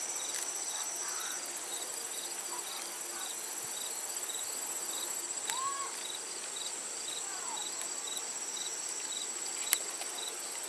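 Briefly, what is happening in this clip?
Late-summer evening insect chorus.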